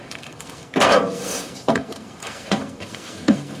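Footsteps climbing an RV's fold-out entry steps: four heavy treads a little under a second apart, the first the loudest.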